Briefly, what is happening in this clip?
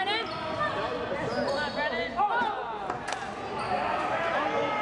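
A basketball bouncing and sneakers squeaking on a hardwood gym floor during play.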